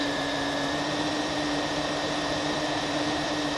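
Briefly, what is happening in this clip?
Twin motors and propellers of a radio-controlled FPV model plane running in flight, a steady whine over a hiss of rushing air as heard from the onboard camera.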